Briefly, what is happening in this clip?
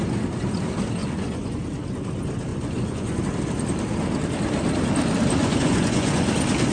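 A tractor engine running steadily, driving a New Idea corn picker whose chains, elevator and fan are turning.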